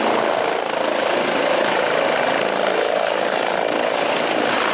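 Eurocopter EC135 air-ambulance helicopter hovering low, a steady rush of turbine and rotor noise.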